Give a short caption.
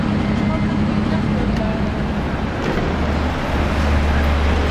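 City road traffic: a steady noise of vehicles on a busy street.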